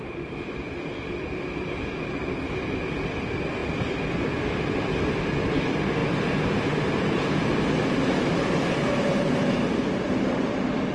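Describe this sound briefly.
Metro train running through the station.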